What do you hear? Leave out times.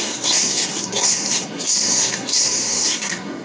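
Aerosol can of carburettor cleaner.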